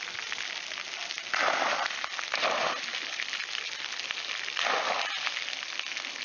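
Water from splash-pad spray jets hissing and splattering on wet concrete, a steady rain-like patter with three louder surges of splashing about one, two and four and a half seconds in.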